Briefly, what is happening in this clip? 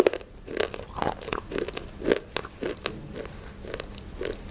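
Close-miked biting and chewing of hard, brittle white sticks: sharp crunches as pieces are bitten off.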